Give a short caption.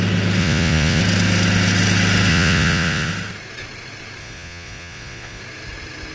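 John Deere tractors' diesel engines running, in clips cut together.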